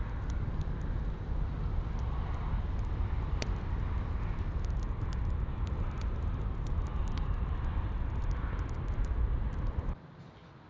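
Steady outdoor noise with a low rumble and scattered faint ticks, which cuts off suddenly about ten seconds in. About a second later a plastic bowl is set down on a wooden table with a single knock.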